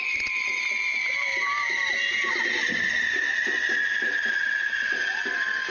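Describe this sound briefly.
Hand-held spark-fountain firework giving a loud, steady whistle that slowly falls in pitch, over a dense crackling hiss of burning sparks. Crowd voices are heard underneath.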